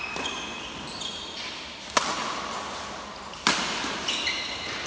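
Badminton rackets striking a shuttlecock in a rally: four sharp smacks about a second and a half apart, the second the loudest, with short sneaker squeaks on the court floor between the hits.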